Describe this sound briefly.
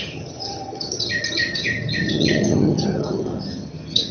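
Birds chirping and calling outdoors.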